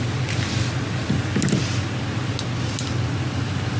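Glock 17 Gen5 pistol being field-stripped: a handful of sharp, spaced-out clicks and clacks of polymer and metal as the slide is released and taken off the frame. Under them runs a steady low hum.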